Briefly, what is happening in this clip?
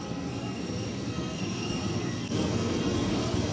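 Jet airliner's engine running, a steady roar with a high-pitched whine, being test-run.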